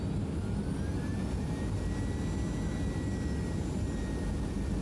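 Cabin noise inside a Boeing 737-300 on approach: the steady low rumble of its CFM56 jet engines and the airflow, with a faint thin whine that rises slightly about a second in and then holds.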